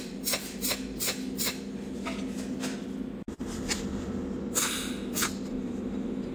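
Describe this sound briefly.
Cold welding machine firing short pulses, each a brief sharp crackle as the electrode tacks a spot weld on the seam, over a steady electrical hum.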